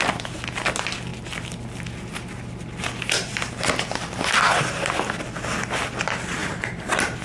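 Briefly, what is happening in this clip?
Crisp paper US dollar bills being handled and flipped: irregular rustling and crinkling with sharp paper snaps.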